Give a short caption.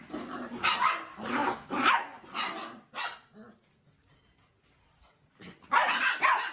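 Puppies barking during rough play.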